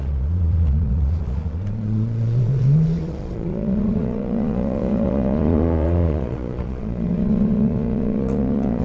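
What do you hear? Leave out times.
BMW E92 M3 4.0-litre V8 with an Eventuri carbon intake and a Dinan catless exhaust, accelerating hard. The engine note climbs in pitch with the revs and drops back at each gear change, several times over.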